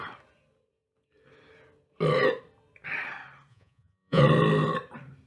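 A man belching repeatedly, four loud belches with a fainter one between, the last one the longest, after gulping carbonated malt liquor.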